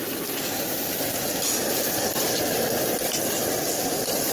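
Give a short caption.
Curry sizzling in an iron kadai, with a metal spatula stirring and scraping against the pan and occasional clicks of utensils.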